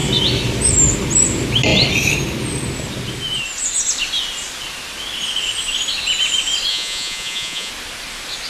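Small birds chirping in short, high, gliding calls. A single sharp click about two seconds in, and a low background noise that cuts off abruptly a little later.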